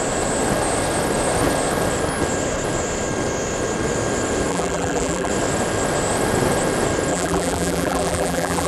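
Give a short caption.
Electric motor and propeller of a TechOne Mercury RC plane, heard from its onboard camera with wind rushing past: a steady high whine.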